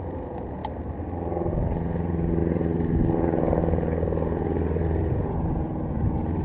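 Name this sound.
aircraft engine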